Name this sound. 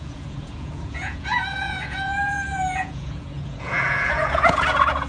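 rooster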